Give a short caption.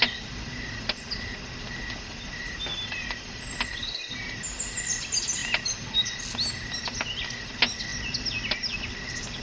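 Outdoor ambience.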